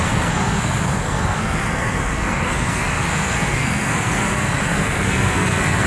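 Low, steady engine rumble with an even outdoor background noise.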